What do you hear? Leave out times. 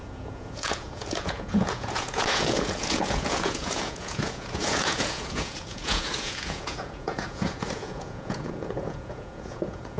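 Crinkling and tearing of plastic wrap and rustling, scraping cardboard as a sealed trading card box is unwrapped and handled.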